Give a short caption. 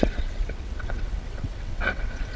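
Water sloshing and gurgling, heard through a submerged action camera, with a constant low rumble and scattered small clicks as a carp moves just under the surface.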